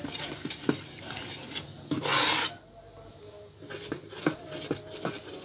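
A spoon stirring thick palm-sugar-and-flour batter in a metal saucepan: scraping and rubbing against the pan with many short clicks of the spoon on the metal, and one louder scrape about two seconds in.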